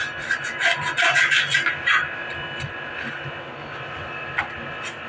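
Kitchen knife cutting through eggplant and scraping and tapping on a plastic cutting board: a quick run of cuts in the first two seconds, then quieter, with one sharp tap near the end.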